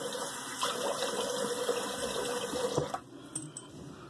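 Cold tap water running into a sink, shut off about three seconds in.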